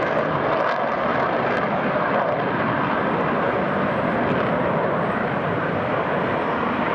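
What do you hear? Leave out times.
Twin Pratt & Whitney F100 turbofans of a McDonnell Douglas F-15C Eagle fighter jet at takeoff power as it climbs away, a loud, steady jet roar.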